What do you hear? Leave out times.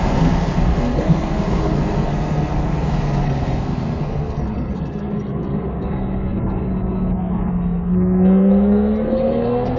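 2016 Porsche 911 GTS's flat-six engine heard from inside the cabin on track.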